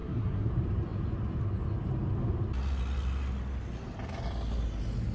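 Car driving on a road, heard from inside the cabin: a steady low rumble of engine and tyres. A deeper rumble comes in about halfway through.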